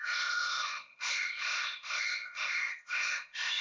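A parrot screaming: a run of about seven loud, harsh screams, roughly two a second, the first one held for about a second.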